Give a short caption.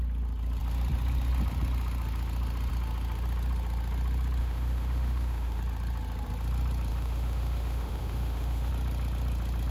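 BMW E30 M3's S14 four-cylinder engine idling steadily.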